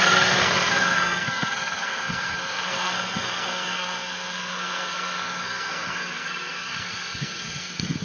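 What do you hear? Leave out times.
Radio-controlled Bell 206L scale model helicopter in flight.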